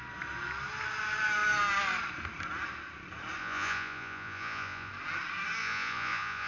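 Several 450-class racing quad ATVs with single-cylinder four-stroke engines revving and passing on a dirt track. The engine notes rise and fall with the throttle, loudest as quads go by about one and a half seconds in and again about three and a half seconds in.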